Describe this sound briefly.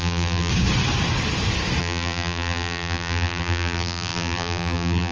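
Rolling thunder.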